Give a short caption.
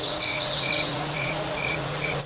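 Outdoor ambience.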